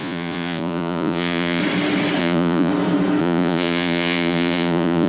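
A steady low hum with four long hissing, rubbing strokes, like sanding. The sound fades in and fades back out.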